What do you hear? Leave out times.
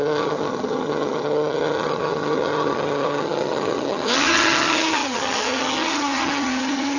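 Drag racing motorcycle engines running and revving, their pitch climbing, dropping and stepping between levels.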